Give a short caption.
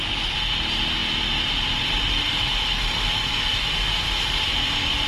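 Dual-sport motorcycle under way: a steady rush of wind over the camera microphone, with the single-cylinder engine faintly underneath, its pitch shifting now and then as the revs change.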